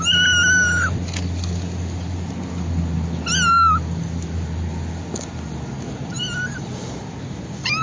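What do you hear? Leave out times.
Young kittens meowing over and over, short high-pitched calls that rise and fall in pitch, coming in quick runs with brief pauses between.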